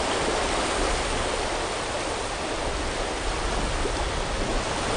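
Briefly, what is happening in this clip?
Sea waves washing onto a beach.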